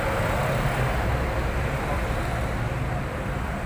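Street traffic noise: cars and motorcycles passing close by, a steady engine rumble with tyre hiss.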